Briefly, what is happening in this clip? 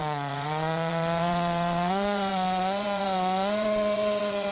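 Stihl 500i chainsaw running under load as its 28-inch bar and full-complement Stihl RS chain cut through hardwood logs, the engine note sagging and recovering as the chain bites.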